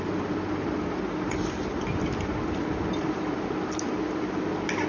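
Instant noodles being eaten with metal forks: a handful of short clicks of forks against ceramic plates, with chewing, over a steady low hum.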